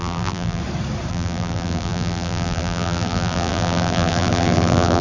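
A motor vehicle's engine running, growing louder toward a peak near the end as it passes by.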